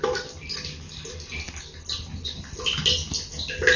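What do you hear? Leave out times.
Thin stream of water from a shower-stall tap spout trickling and splashing, with a cat lapping at the stream in many irregular small ticks.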